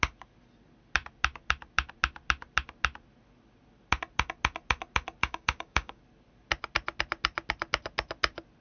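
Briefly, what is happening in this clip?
Typing on a modded Keychron K6 mechanical keyboard with stock Feker Matcha switches and Cherry-profile PBT doubleshot keycaps. Quick runs of keystrokes.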